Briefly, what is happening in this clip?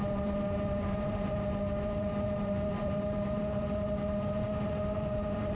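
Brushless motors and propellers of a 7-inch FPV quadcopter whining steadily over a rush of wind.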